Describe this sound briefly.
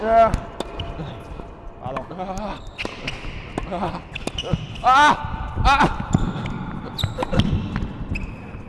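Tennis rally on an indoor hard court.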